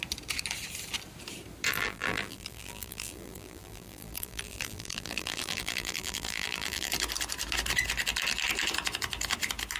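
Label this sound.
pop-it toy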